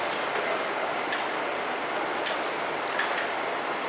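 Steady rushing noise of a parked tour coach with its engine running, broken by a few sharp clicks and knocks as people step down its door steps.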